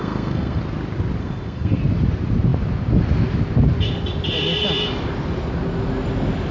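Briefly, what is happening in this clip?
Road traffic, with cars and motor vehicles running past, and wind rushing over a microphone carried on a moving bicycle.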